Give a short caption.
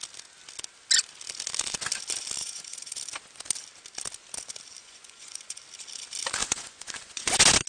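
A wrench working nuts onto a receiver hitch's mounting bolts.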